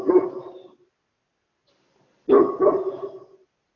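A dog barking in two bouts, each about a second long, the second starting about two and a half seconds in.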